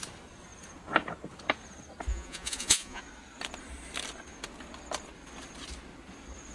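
Scattered sharp clicks and knocks, loudest about half a second in and again about two and a half seconds in, over a short high chirp that repeats every second or so.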